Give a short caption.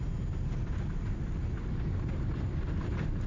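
Jet airliner heard from inside the cabin as it rolls on the ground: a loud, steady low rumble of engines and wheels.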